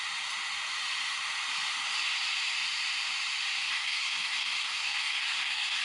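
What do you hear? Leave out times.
Shop vacuum running at a hose nozzle held beside the work, a steady airy hiss.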